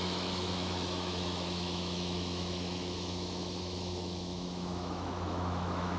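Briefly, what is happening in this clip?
EGO cordless electric self-propelled lawn mower running with its bag on, a steady hum of motor and blade.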